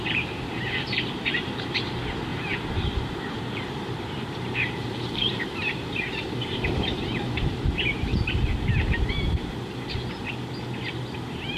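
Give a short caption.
Many small birds chirping and calling, a dense run of short high calls that overlap and never stop.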